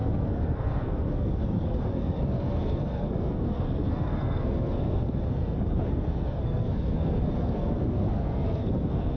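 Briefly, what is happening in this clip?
Steady road and wind noise from a car being driven, heaviest in the low end, with a faint high whine over it.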